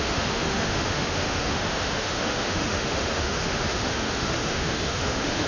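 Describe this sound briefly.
Steady rushing of water pouring over tufa cascades, an even, dense wash of sound.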